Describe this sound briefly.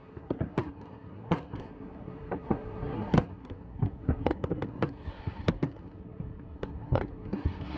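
Aerial firework shells bursting overhead: many sharp bangs in quick, irregular succession throughout.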